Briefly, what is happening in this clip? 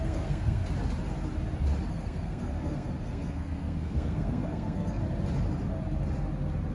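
Scania K230UB city bus heard from inside the cabin while under way: its rear-mounted five-cylinder diesel runs steadily, with tyre noise from the wet road and a faint wavering whine.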